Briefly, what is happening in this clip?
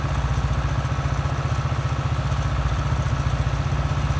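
International 856 tractor engine idling steadily with an even low throb.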